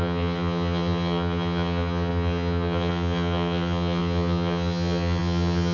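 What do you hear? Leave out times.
Scania N230UD OmniCity double-decker bus on the move, heard from the upper deck: the diesel engine and drivetrain run with a steady drone.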